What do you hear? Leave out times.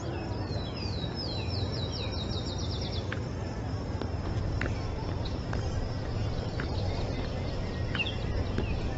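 Birdsong in a garden.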